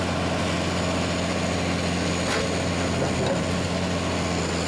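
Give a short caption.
Boat engine idling with a steady, low drone that does not change.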